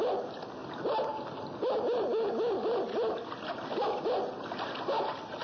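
Dogs barking in quick runs of several short barks, with pauses between the runs, over a steady background noise.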